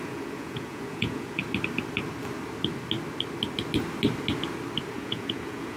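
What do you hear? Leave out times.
Stylus tip tapping on a tablet's glass screen during handwriting.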